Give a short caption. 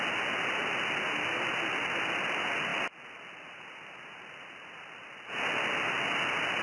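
ANAN 8000DLE software-defined radio receiving in upper sideband on the 20 m amateur band: a steady hiss of band noise, cut off sharply above about 3 kHz by the receive filter.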